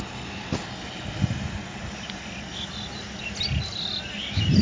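Steady high-pitched insect buzz, with birds chirping from a little past halfway. Near the end a loud low rumble comes in gusts.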